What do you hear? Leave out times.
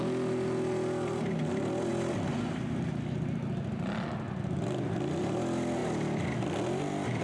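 Lifted monster mud ATV's engine revving hard under load, its pitch rising and falling again and again as the big tyres churn through deep mud.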